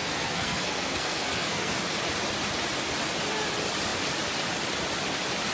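Waterfall and cascade pouring over rocks into a pool: a steady, even rush of falling water.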